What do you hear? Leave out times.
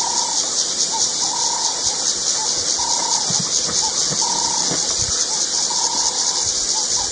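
A steady, high-pitched insect chorus chirring throughout.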